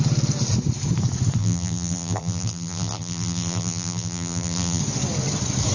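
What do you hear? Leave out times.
An engine idling steadily with a low, fast, even throb.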